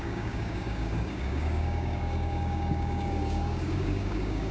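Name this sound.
loader engine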